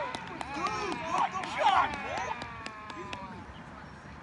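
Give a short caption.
Flag football players shouting and calling out to each other across an open field.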